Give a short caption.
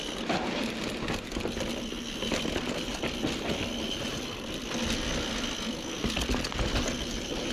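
Mountain bike riding down a dirt trail: a steady noise of tyres and frame.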